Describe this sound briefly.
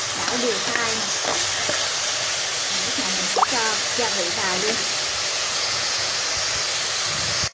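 Pork pieces and minced garlic frying in hot oil in a pot.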